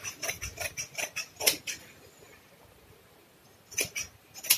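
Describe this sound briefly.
Fabric scissors snipping through folded cloth: a few scattered snips.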